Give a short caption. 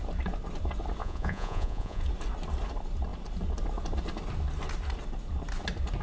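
Cornstarch-thickened sweet and sour sauce bubbling in a pot while a wooden spoon stirs it, with irregular clicks and scrapes from the spoon over a low rumble.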